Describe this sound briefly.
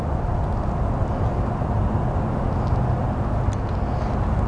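A steady low outdoor rumble runs throughout, with a few faint sharp clicks of small pet nail clippers snipping a rabbit's nails.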